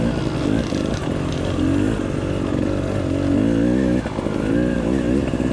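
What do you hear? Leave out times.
Dirt bike engine running hard on the trail, its pitch rising and falling over and over as the throttle is opened and closed.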